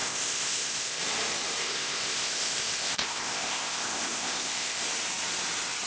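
Cutting torch burning through a ship's steel hull plate, cutting out a deteriorated plate: a loud, steady hiss, broken very briefly about halfway through.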